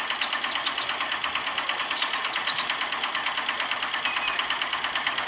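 Miniature walking tractor's single-cylinder engine running with a steady, fast, even chugging beat.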